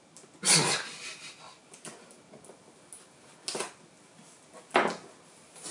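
Cardboard box being handled and opened: four short scrapes and rustles of cardboard, the loudest about half a second in.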